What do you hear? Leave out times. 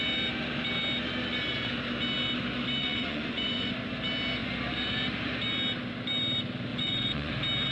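Heavy diesel construction machinery running steadily.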